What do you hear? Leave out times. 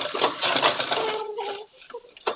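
Flatbed sewing machine stitching leather for a sandal upper, faint.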